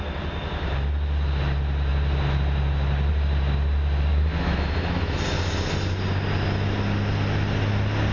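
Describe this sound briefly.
Super Farm pulling tractor's turbocharged diesel engine running hard, heard from on board.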